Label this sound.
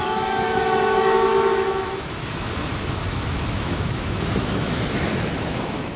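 horn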